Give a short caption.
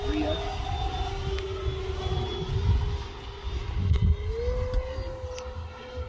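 Freewing Avanti S 80mm electric ducted-fan model jet flying.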